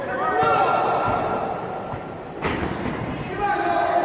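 Kickboxing bout: people shouting in the hall, with one sharp smack of an impact about two and a half seconds in.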